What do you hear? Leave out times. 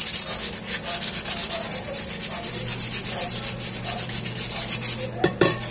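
240-grit sandpaper rubbed over a rusty motorcycle rim to take off the rust before primer. A few scattered knocks and clicks come first.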